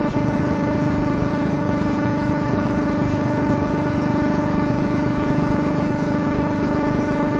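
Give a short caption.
Steady electrical hum picked up through a video call's audio.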